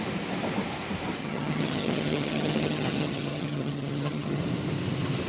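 Vintage Hanna tunnel car wash machinery, water spray and brushes working over the car, heard from inside the cabin: a steady rumbling wash with hiss. A faint steady hum joins it about one and a half seconds in.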